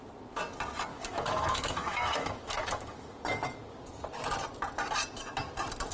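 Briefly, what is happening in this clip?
Thin sheet-metal heat shields and a steel exhaust manifold being handled on a wooden workbench: irregular clinks, rattles and knocks of metal parts as the shields are fitted onto the new manifold.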